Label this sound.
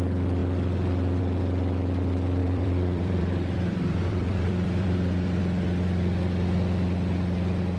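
aircraft engine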